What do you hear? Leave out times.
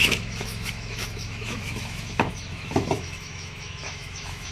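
Fired clay bricks being handled and set down.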